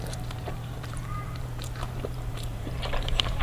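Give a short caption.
Close-miked mouth sounds of eating instant ramen noodles with chopsticks: chewing and slurping, with small wet clicks.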